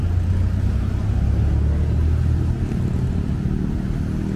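A motor vehicle's engine running close by, a low rumble that eases off about three seconds in, over general street noise.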